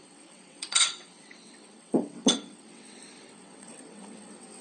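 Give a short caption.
Utensils clinking and knocking against a saucepan as chopped chocolate goes into warm milk.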